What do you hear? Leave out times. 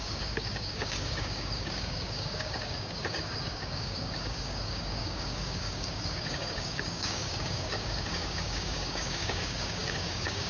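Forest ambience dominated by a steady, high-pitched insect drone, over a low rumble. Scattered small clicks and snaps.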